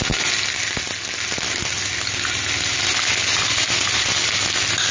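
Chopped red onions dropped into hot oil in a non-stick frying pan, sizzling and crackling steadily; the sizzle starts suddenly as they go in, with a couple of knocks at the start.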